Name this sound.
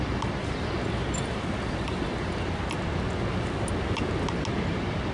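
ambience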